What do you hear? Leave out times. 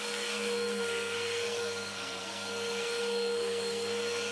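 Bissell Helix upright vacuum cleaner running on carpet with a steady motor hum and whine. Its loudness swells and eases as it is pushed back and forth.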